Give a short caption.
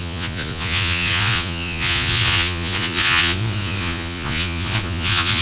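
Pages of a Bible being leafed through.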